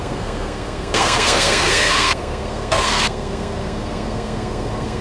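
Cessna 182's piston engine and propeller droning steadily, heard from inside the cockpit, with a steady low tone. About a second in a brighter hiss joins for just over a second, then returns briefly near the middle.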